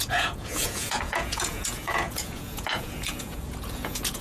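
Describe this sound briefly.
Chopsticks clicking and scraping against dishes as food is picked up: a scattering of short, sharp taps.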